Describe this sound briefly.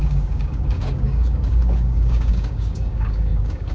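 Steady low rumble of a shuttle bus's engine and tyres heard from inside the cabin, with scattered small clicks and rattles.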